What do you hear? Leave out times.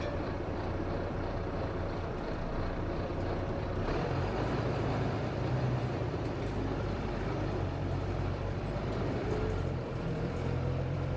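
Volvo B9TL double-decker bus heard from inside the saloon: its 9.4-litre six-cylinder diesel and driveline running under way.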